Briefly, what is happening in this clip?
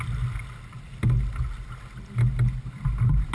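J/24 keelboat sailing upwind in chop: gusty wind rumble on the microphone and the wash of water along the hull, with scattered sharp knocks and clicks.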